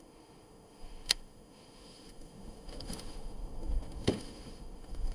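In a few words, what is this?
gear handling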